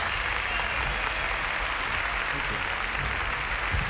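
Large concert audience applauding steadily in a hall, just after a live rock and roll number has ended.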